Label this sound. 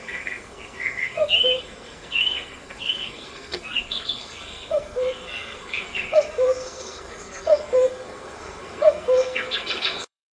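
birds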